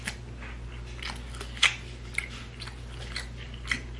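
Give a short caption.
Close-up biting and chewing of fried chicken: a run of short crisp, wet mouth clicks and crunches.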